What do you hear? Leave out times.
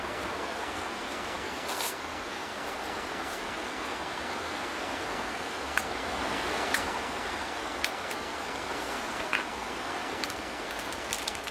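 Steady rain falling with a constant hiss.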